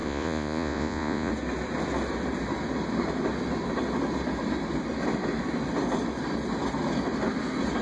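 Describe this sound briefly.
Freight cars of a CSX train rolling past close by: a steady, unbroken noise of steel wheels on rail.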